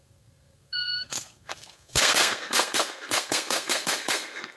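A shot timer beeps once, and about a second later a Glock 44 .22 LR pistol fires a quick string of about ten shots over roughly two seconds.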